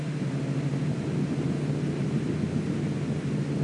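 Extra 300L's six-cylinder Lycoming engine and propeller droning steadily with the throttle pulled way back, under a steady hiss of airflow.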